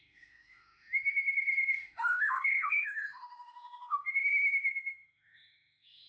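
White-rumped shama (murai batu) singing. Soft calls at first, then from about a second and a half in a loud run of whistled phrases: a high rattling trill, a tumble of varied notes, a lower trill and another high trill. It drops back to softer notes near the end.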